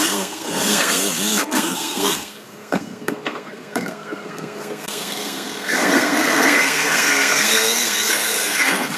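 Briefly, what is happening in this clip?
Handheld electric drill with a Forstner bit boring into wood.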